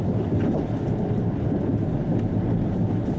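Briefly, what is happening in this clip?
Chiba Urban Monorail Urban Flyer 0 series car, a suspended monorail on rubber tyres, heard from inside the cabin as it cruises between stations. It gives a steady, even low rumble and drone.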